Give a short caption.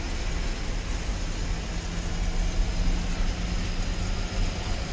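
Heavy goods truck on the move: steady diesel engine and road noise, strong in the low rumble.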